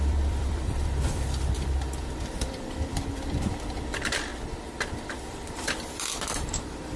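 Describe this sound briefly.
Scattered clicks, knocks and rattles of metal and plastic as an HP LaserJet fuser assembly is handled and pried apart with a screwdriver. A steady low hum runs underneath.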